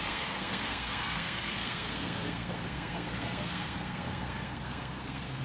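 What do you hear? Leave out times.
Diesel engine of a single-deck city bus running as it pulls away and passes, over the constant hiss of tyres on a wet, slushy road.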